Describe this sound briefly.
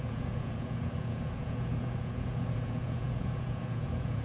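Steady low mechanical hum with a few faint scattered ticks.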